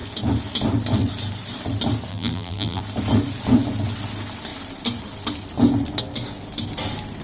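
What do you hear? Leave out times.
Scrambled egg sizzling in oil in a steel wok.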